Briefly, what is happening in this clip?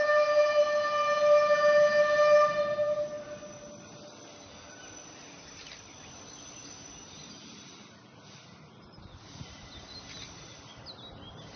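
DB Class 628 diesel railcar approaching and passing.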